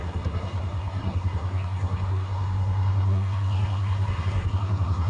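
Diesel locomotive hauling a train of oil tank wagons, its engine giving a deep, steady drone that grows louder as it approaches.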